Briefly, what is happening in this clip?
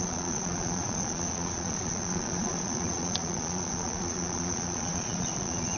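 Steady, high-pitched shrilling of night insects over a low, steady hum.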